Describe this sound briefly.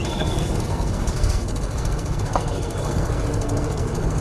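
Motorcycle riding in traffic: a steady low rumble of engine and road noise.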